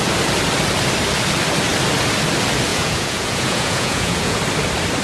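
Waterfall and mountain stream rushing over rocks: a steady, even roar of water.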